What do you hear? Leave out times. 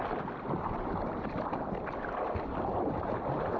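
Ocean surf churning in a steady, muffled rush, with wind buffeting the microphone.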